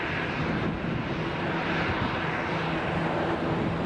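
Boeing 737-800's CFM56 jet engines running steadily at low taxi power: an even rushing hiss with a low steady drone.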